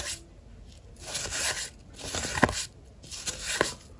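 Baseball cards being flipped through by hand, one at a time off a stack: a few faint card-on-card sliding swishes about a second apart, a couple with a light snap as a card comes free.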